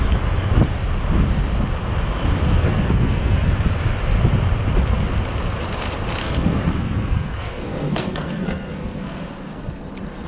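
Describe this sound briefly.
Wind buffeting the microphone of a camera riding on a moving bicycle.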